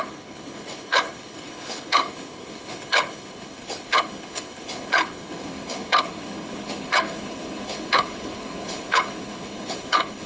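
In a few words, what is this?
clock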